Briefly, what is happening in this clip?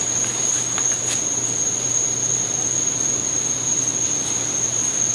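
Crickets trilling: one continuous, steady high-pitched chorus, with a few faint ticks.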